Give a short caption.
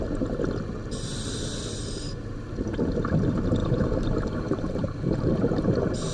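Scuba diver breathing through a regulator underwater.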